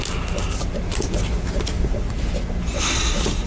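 Trading cards being handled: light clicks and ticks of card and plastic sleeve, and a short rustle of cards sliding against each other about two and a half seconds in.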